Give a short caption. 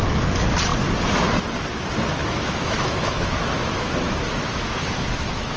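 Wind rumbling on the microphone over the rush of sea surf.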